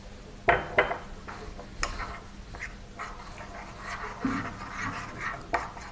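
Metal spoon stirring a thin flour-and-water paste in a ceramic bowl: faint scraping with a few light clinks of the spoon against the bowl.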